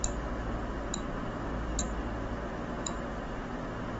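A handful of faint, irregularly spaced computer mouse clicks over near silence, made while a wire is drawn in a circuit-simulation program.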